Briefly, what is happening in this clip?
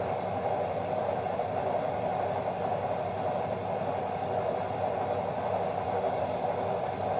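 Indesit front-loading washing machine on its full spin cycle: a steady hum of the spinning drum and motor with a thin, even high whine over it.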